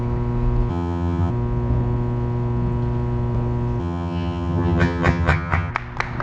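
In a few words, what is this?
electrical hum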